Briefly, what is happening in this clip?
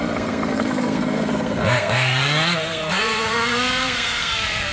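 Small two-stroke petrol engine of an MCD XR5 1/5-scale RC car, revving up and down repeatedly as the car is driven, its pitch rising and falling with the throttle.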